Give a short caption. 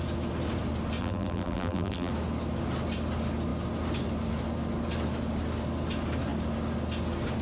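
Tractor engine running steadily while pulling a small square hay baler.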